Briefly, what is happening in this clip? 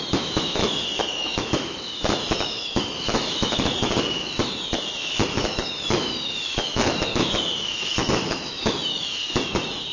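A continuous barrage of fireworks: rapid sharp bangs and crackles, with many overlapping whistling fireworks, each whistle falling in pitch.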